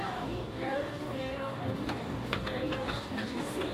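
Murmured talk in a restaurant dining room, with a few clicks of knives and forks on plates about two and a half seconds in.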